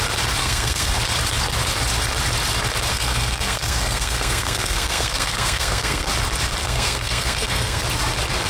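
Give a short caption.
Steady rain, individual drops ticking on an umbrella and on the wet pavement, over a faint low hum.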